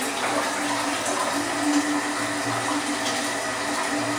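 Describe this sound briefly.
Steady hiss of running water in a small tiled restroom, with a faint on-and-off hum under it.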